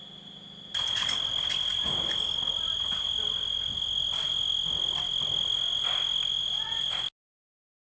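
Night insects chirring in one steady high-pitched tone, which gets louder about half a second in, with faint scattered clicks and knocks over it; the sound cuts off abruptly near the end.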